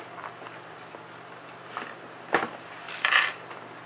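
Cardboard box being handled and opened by hand: scattered light clicks and scrapes, a sharp click a little over halfway through and a short scraping rustle just after it, over a faint steady hum.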